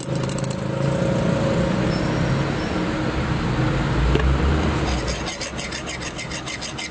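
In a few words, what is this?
traffic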